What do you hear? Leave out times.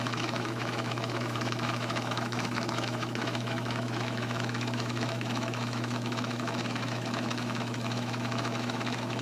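Aquarium equipment running: a steady low electrical hum under a constant hiss of moving water, with a few light clicks.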